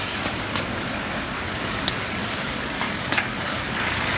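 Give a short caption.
Robot-mounted tufting gun running on a vertical tufting frame, punching yarn into backing cloth.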